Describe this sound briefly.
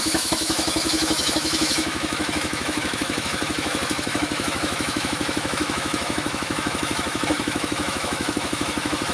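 28 hp diesel engine running steadily, driving a mobile sawmill's circular saw.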